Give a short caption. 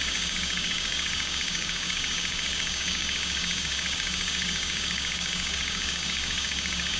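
Aircraft engines droning steadily, heard from inside the cockpit: a constant low hum with a high whine over it.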